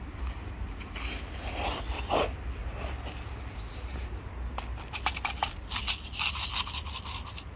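Crinkling and crackling of a plastic bag of dry cat food being handled, thickest between about four and a half and seven seconds in. A short falling meow comes about two and a half seconds in.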